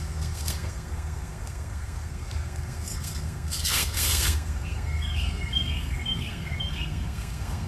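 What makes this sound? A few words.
bird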